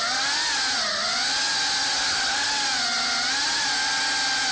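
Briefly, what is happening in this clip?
FPV drone's electric motors and propellers whining loudly, the pitch sagging and rising with the throttle.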